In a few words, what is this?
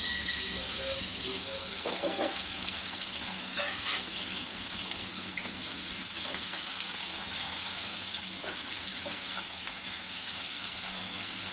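frying food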